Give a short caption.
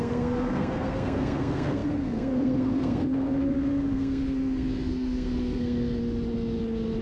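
Suzuki GSX-R1000's inline-four engine running at steady cruising revs.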